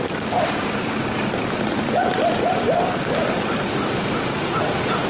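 A bird calling a quick run of four short notes about two seconds in, with a few fainter high notes. A couple of small sharp clicks near the start, over a steady faint outdoor hiss.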